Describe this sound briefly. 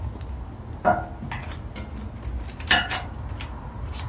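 Small wood fire crackling faintly.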